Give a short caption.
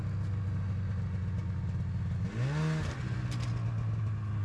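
Polaris Indy 440 snowmobile's two-stroke engine idling steadily.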